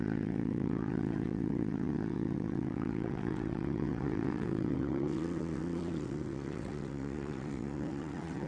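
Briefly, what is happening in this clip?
A motor vehicle's engine running steadily, its pitch drifting slightly.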